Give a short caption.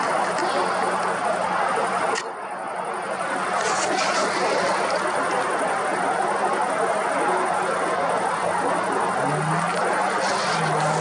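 Night ambience.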